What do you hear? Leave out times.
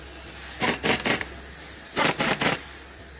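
Pneumatic impact wrench hammering in short bursts on bolts in a Komatsu SA6D125 engine block.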